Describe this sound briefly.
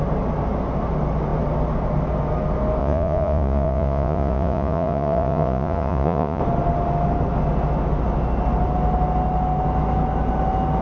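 Odakyu 1000 series electric train car running: a steady loud rumble from the wheels and bogies.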